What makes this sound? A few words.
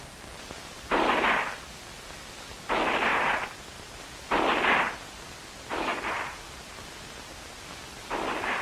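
carbine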